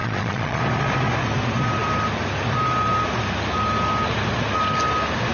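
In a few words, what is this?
reversing alarm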